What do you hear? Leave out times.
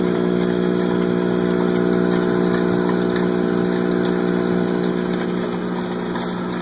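Aquarium pump running with a steady electrical hum.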